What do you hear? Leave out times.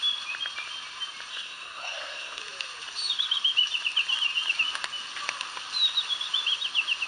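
Water rushing through a rocky canyon stream, with a bird singing over it: several runs of quick trilled notes that fall in pitch.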